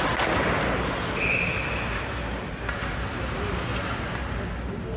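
Ice hockey play in an arena: a sharp knock about half a second in, then a few fainter clicks, over steady arena noise.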